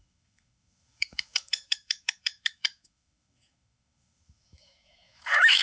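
A pet animal makes a quick run of about ten short, sharp chirps, then one loud call near the end.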